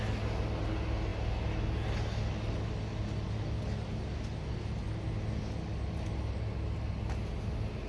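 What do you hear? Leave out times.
Diesel engine of a Freightliner Cascadia semi truck idling steadily.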